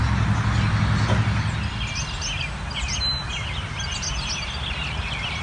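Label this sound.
wind and birds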